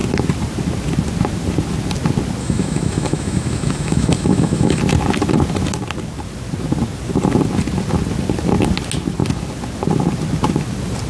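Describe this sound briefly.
Dwarf hamster gnawing and chewing a shelled peanut close up: a faint, continuous crackly patter of small bites.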